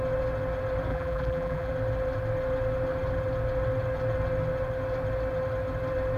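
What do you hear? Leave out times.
Cab interior of a ČD Cargo class 130 electric locomotive under way hauling a heavy freight train: a steady low running rumble with a constant high-pitched hum over it.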